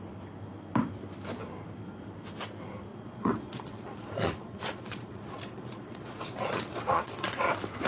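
Sharp knocks of a tennis ball being tossed to dogs and caught or landing on paving stones: two loud ones about two and a half seconds apart, a softer one a second later, then a run of quieter taps and scuffling near the end.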